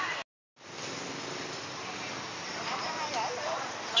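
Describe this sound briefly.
Busy street ambience: steady traffic noise with people talking in the background.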